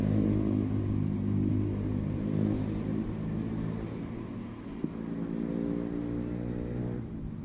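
A motor vehicle's engine running steadily, then slowly fading away over about eight seconds, with one sharp click about five seconds in.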